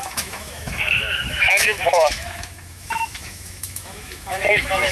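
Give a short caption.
Fire hose stream spraying into a burning shed: a steady hiss with scattered crackling clicks.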